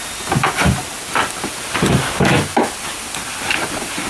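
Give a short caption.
A few light knocks and clicks against near silence.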